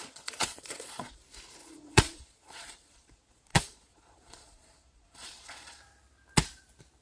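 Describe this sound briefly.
Rustling and tearing-like noise with several sharp snaps scattered through.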